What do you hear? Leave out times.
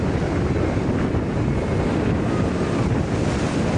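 Ocean surf breaking on a sandy beach, with wind buffeting the microphone: a steady, dense wash of noise, heaviest in the low end.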